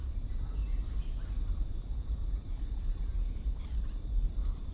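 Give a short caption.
Forest ambience: a steady high-pitched insect drone.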